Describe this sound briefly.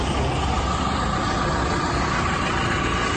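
Steady road traffic on a busy city street.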